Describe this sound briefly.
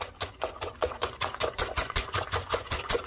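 Wire balloon whisk beating egg whites by hand in a glass bowl.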